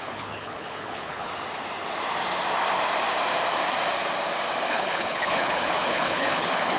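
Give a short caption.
Tractor-trailer truck driving past.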